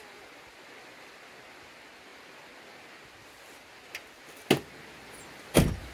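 A steady hiss with two sharp knocks about a second apart near the end, the second louder and deeper.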